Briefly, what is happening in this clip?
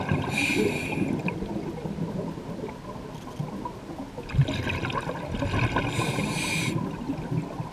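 Scuba diver breathing through a regulator underwater.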